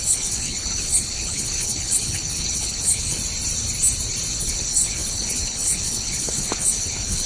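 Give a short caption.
Crickets chirping in the night: a steady high trill with regular pulsing chirps over it.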